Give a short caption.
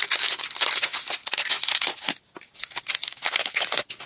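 Nutella B-ready snack wrappers being torn open and crinkled by hand, in repeated bursts of rustling and tearing with short pauses between them.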